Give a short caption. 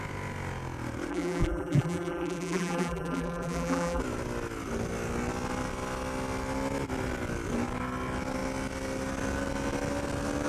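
2020 Kawasaki KX450 dirt bike's single-cylinder four-stroke engine accelerating and shifting through the gears: its pitch climbs and drops back again and again.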